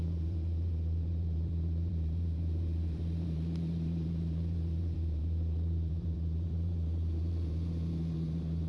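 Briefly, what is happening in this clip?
Turboprop aircraft's engines and propellers droning steadily, heard from inside the cabin.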